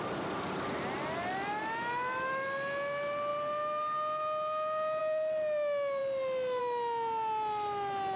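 Siren on a vintage red fire truck driving past: one long wail that winds up in pitch for about four seconds, holds briefly at the top, then slowly winds down.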